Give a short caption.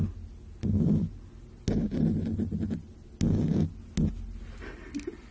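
A fluffy brush swept over the phone's microphone in about five short strokes, each a deep, muffled swish.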